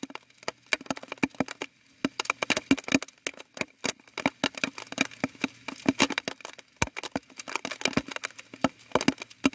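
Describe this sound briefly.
Raindrops falling on a hard surface close to the microphone: a dense, irregular run of sharp taps, some louder than others.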